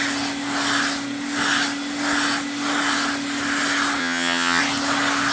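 Vacuum cleaner running steadily with a pet-grooming brush attachment being drawn through a dog's fur. A steady motor hum sits under a rushing airflow that swells and fades about every half-second with the brush strokes.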